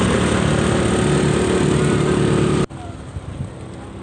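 Motor scooter engine running steadily close by. It cuts off abruptly about three seconds in, leaving a quiet outdoor background.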